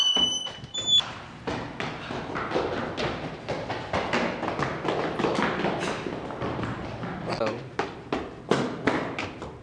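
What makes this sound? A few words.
woman's voice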